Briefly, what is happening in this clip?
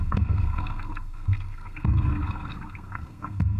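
Kayak paddling picked up by a chest-mounted camera: many irregular knocks and clicks from the paddle and plastic hull over a muffled low rumble of water and movement that swells and fades with the strokes.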